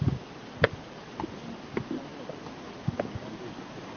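Steady rush of the Kifune River, with a handful of short, irregular knocks and clicks close by.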